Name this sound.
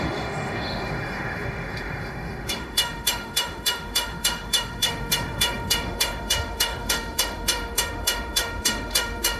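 crossing bell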